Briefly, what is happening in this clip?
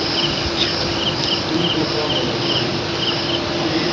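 Insects chirping.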